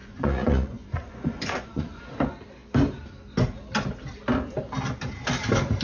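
Irregular knocks and clatter of kitchenware being handled at the counter and sink during cleanup, including a wooden cutting board, with the sharpest knock about three seconds in.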